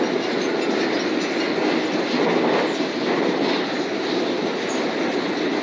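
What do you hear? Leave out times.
Seoul Subway Line 4 train running, heard from inside the carriage: a steady rumble of wheels on rails.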